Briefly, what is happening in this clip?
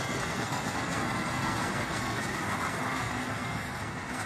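Freight train wagons rolling past on the track.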